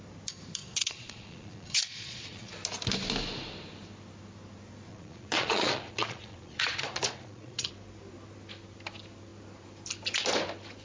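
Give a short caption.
Irregular sharp clicks and snaps of a ratcheting wire crimping tool and cutters as electrical wires are cut and their connector ends crimped, over a low steady hum.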